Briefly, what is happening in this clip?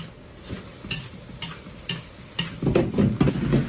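Fried rice being stir-fried in a large wok over a gas burner. A metal wok spatula scrapes and knocks against the steel wok, and the rice sizzles.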